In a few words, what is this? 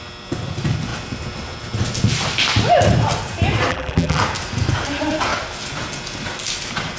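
horse hooves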